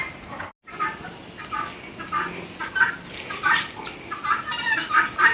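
Farmyard poultry calling in short, repeated calls after a brief dropout in the sound about half a second in.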